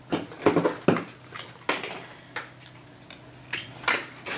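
Small plastic toy figures being picked up and set down on a tabletop: a scattering of light clicks and knocks, irregular and a fraction of a second apart or more.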